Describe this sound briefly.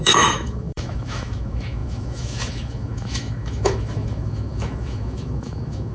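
Frozen vegetables and pieces of raw beef kidney being tipped and dropped into a plastic blender jar.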